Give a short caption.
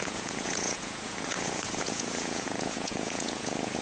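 Domestic cat purring close to the microphone.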